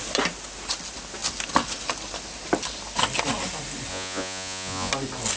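Socca sizzling in its hot metal pan in a wood-fired oven, with many sharp crackles. Near the end a metal spatula scrapes into the pan as a piece is cut and lifted.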